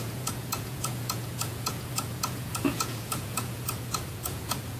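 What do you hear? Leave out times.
Vintage Lux (Keebler) Love Birds pendulette clock ticking, its wind-up movement running with quick, even ticks. The movement has been freshly cleaned, oiled and adjusted.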